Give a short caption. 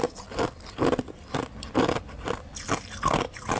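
Thin pieces of reshaped freezer frost ice being bitten and chewed close to a clip-on microphone: a rapid, irregular run of sharp crunches, with crackling as pieces are snapped apart by hand.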